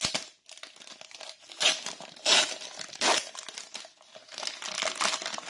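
Foil wrapper of a Pokémon Celebrations booster pack being torn open by hand and crinkled, in a series of crackly bursts, loudest about one and a half to three seconds in.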